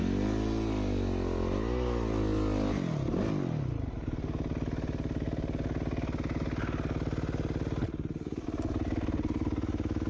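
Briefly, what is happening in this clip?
Dirt bike engine idling, with the throttle revved up and down several times.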